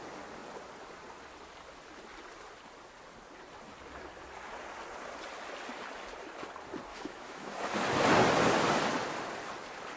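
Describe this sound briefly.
Ocean waves on a shore: a steady hiss of surf.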